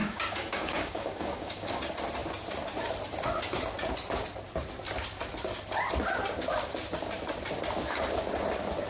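Puppies' claws pattering and clicking on a hardwood floor as they scramble about, with a few short high whimpers about five and a half seconds in.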